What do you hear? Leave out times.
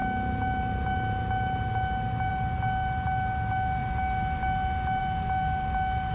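Railway level-crossing warning alarm sounding one steady, unbroken high tone, over the low rumble of many motorcycle engines idling at the closed crossing.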